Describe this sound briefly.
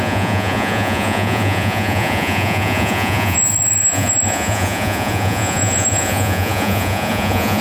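Diesel engines of double-decker intercity coaches: one coach pulls past and away.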